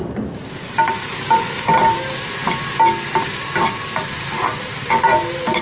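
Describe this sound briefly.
Chopped onions, green chillies and curry leaves frying in a small metal pan on a gas stove.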